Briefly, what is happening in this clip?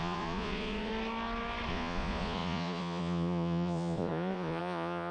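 Race-prepared BMW E36 3 Series saloon's engine running hard at high revs as the car accelerates through a corner and away.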